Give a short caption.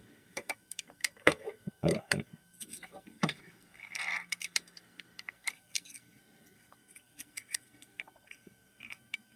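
Plastic Lego bricks of a built mech model clicking, knocking and rattling as it is handled.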